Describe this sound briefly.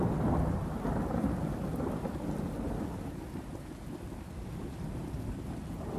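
Thunderstorm: steady rain falling.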